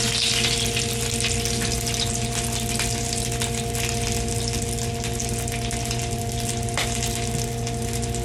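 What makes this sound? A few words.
frying pan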